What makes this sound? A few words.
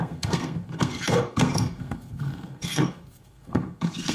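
tap parts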